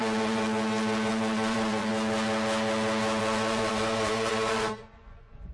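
The MV Puyallup's ship's whistle sounds one long, steady blast of about five seconds, starting suddenly and cutting off cleanly. It is one prolonged blast in fog, the fog signal of a power-driven vessel under way.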